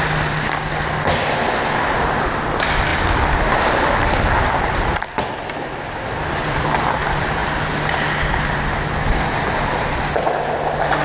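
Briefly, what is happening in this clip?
Ice-hockey skate blades gliding and scraping on rink ice close to the microphone as the wearer skates, a continuous rushing swish with a few sharp clicks, over a steady low hum.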